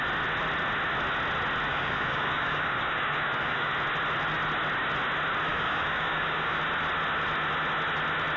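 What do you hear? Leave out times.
JRC H8C quadcopter's electric motors and propellers running steadily in flight, heard loud and close through its onboard camera's microphone: a steady high whine over a rushing hiss with a low hum beneath.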